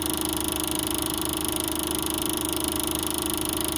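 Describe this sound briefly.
Super 8 film projector running, a steady mechanical whir with several constant tones and no change in level.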